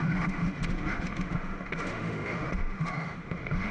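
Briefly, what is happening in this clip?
Dirt bike engine heard up close from the bike being ridden, revving up and dropping back over and over as the rider works the throttle and gears around a motocross track.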